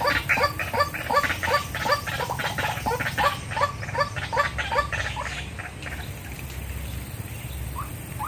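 White-breasted waterhen calling: a faint, fast series of short, falling notes, about three a second, that fades out about halfway through. Five more notes, spaced a little wider, come near the end.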